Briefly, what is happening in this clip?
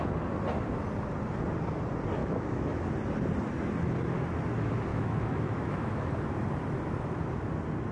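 Passenger train carriages rolling past, steel wheels rumbling and clattering over the track with irregular clicks and clanks.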